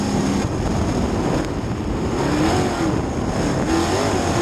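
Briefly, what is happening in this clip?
Outlaw sprint car engine heard from inside the cockpit.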